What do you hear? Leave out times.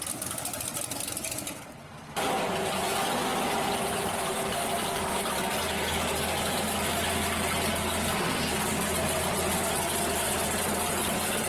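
Drag-race car engines idling loudly, one car after another.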